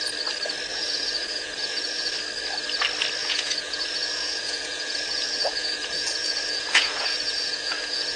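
Night chorus of calling animals: a high-pitched trill repeated about once a second over a steady hum, with a few light clicks and one sharper knock near the end.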